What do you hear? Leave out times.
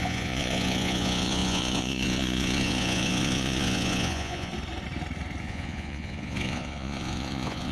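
Coleman KT196 go-kart's 196cc single-cylinder engine running as the kart drives around a dirt track, its pitch rising and falling with the throttle.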